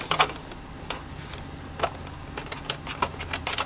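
Light, irregular clicks and taps of a cable being handled against a monitor's plastic casing and stand, with a quick run of clicks near the end.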